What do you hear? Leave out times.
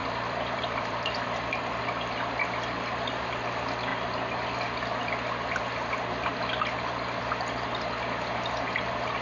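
Aquarium filter water trickling and splashing steadily into the tank over a low steady hum, with scattered small ticks.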